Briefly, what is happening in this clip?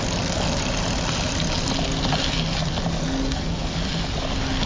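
Wind rushing over the microphone and the hum of a knobby bicycle tyre rolling on a dirt road while riding.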